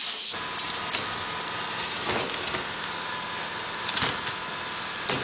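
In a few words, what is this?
plasma cutter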